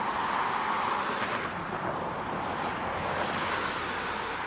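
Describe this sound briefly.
Norfolk Southern diesel locomotive approaching slowly at the head of a train.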